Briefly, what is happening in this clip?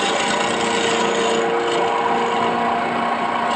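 Wood lathe motor running steadily while a hand turning chisel scrapes and shaves a spinning teak table leg. The cutting hiss comes in several bouts over the lathe's hum.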